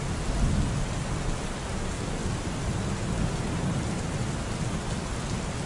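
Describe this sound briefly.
Steady rain falling.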